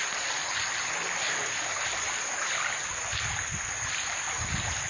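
Steady rushing of a flowing river, with a constant high-pitched drone of forest insects over it.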